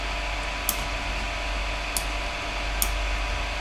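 Three faint computer mouse clicks about a second apart, over near-silent room tone with a steady low hum.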